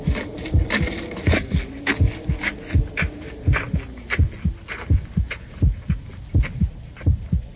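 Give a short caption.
Human heartbeat recording.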